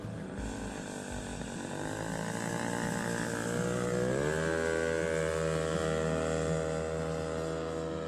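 Radio-controlled model biplane's engine and propeller running in flight, rising sharply in pitch and getting louder about halfway through as the throttle opens, then holding a steady high note.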